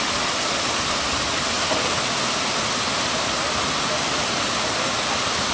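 Waterfall with several streams falling over rock ledges into a pool, a steady splashing rush of water.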